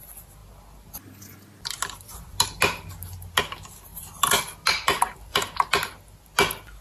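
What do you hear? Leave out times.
Metal spoon clinking and scraping against a glass bowl while stirring sugar into a thick cream.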